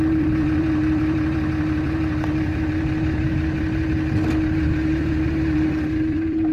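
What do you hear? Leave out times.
Engine noise.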